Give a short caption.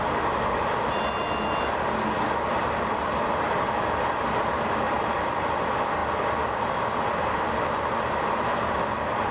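Sanriku Railway diesel railcar running steadily through a tunnel, heard from the cab: continuous engine and wheel-on-rail noise at an even level.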